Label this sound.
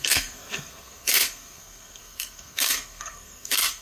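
lock plug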